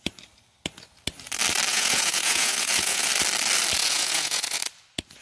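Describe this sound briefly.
Consumer fireworks going off: many sharp pops and bangs.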